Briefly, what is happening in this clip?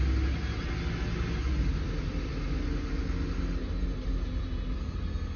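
MAN 16.240 city bus with a six-cylinder diesel and Voith automatic gearbox, heard from inside the rear of the cabin while under way.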